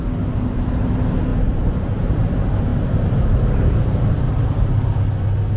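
Large farm tractors' diesel engines running steadily, a continuous low rumble.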